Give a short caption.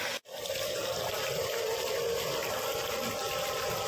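Chicken pieces sizzling and bubbling in their own released juices in a large iron karahi, being cooked down until the liquid reduces. A steady hiss with a few faint ticks.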